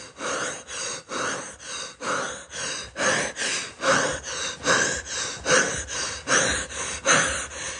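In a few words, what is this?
breathing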